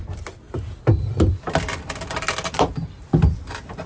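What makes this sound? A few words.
knocking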